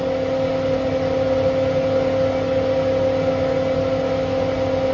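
A steady hum holding two pitches, unchanging throughout.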